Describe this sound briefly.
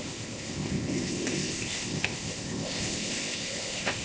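Tomatoes sautéing in a black wok, sizzling steadily while a wooden spatula stirs them, scraping and tapping against the pan again and again.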